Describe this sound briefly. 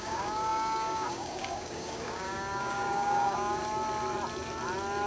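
Repeated whistle blasts from a large-scale model steam locomotive's sound unit.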